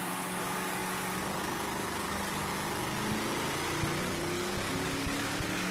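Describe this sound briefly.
HDT Blue Meanie's 6-litre V8 with a full exhaust, running on a chassis dyno.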